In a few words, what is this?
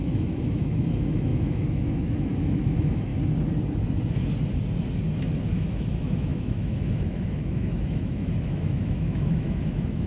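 airplane cabin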